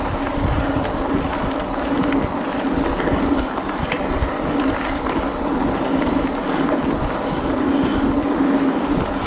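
Mountain bike rolling over a gravel trail: steady tyre rumble and crunch of small stones, with a steady hum and wind on the microphone.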